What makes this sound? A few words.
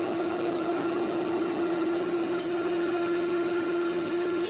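lathe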